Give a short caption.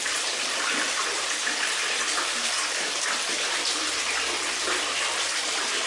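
Water running and splashing steadily, a continuous trickling patter.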